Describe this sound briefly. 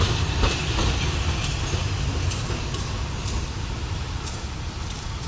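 Diesel locomotive rolling slowly past.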